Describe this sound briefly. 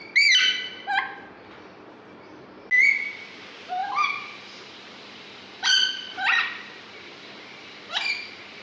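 Alexandrine parakeet calling: short, sharp calls, many falling in pitch, given in quick groups of two to four with short pauses between.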